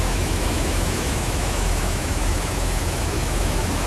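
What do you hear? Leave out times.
Steady loud rushing noise on the deck of a moving boat: wind buffeting the microphone with an uneven low rumble, over water rushing past the hull and churning in the wake.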